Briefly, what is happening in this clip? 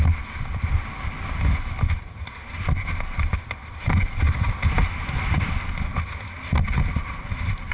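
BMX bike ridden over gravel and dirt, heard through a handlebar-mounted camera: a steady low rumble of tyres and frame shaking, with wind on the microphone, and sharp knocks and clatters from the bike hitting bumps several times.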